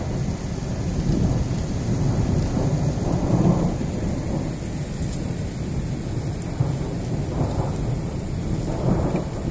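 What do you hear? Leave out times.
Thunderstorm.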